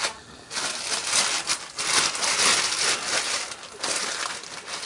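Thin clear plastic bag holding raw glutinous rice crinkling in irregular spells as hands squeeze and fold it.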